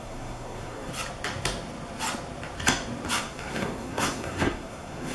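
Large linen-finish picture cards being dealt one at a time onto a pile on a felt tablecloth. Each card makes a short flick as it is taken and laid down, about twice a second, starting about half a second in.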